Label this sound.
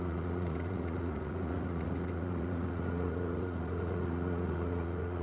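airplane engine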